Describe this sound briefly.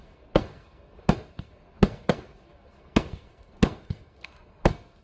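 Aerial fireworks bursting.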